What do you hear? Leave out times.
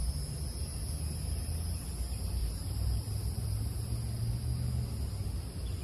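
Outdoor insect chorus: a steady high buzzing trill on two pitches.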